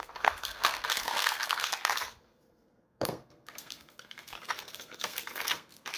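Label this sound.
plastic packaging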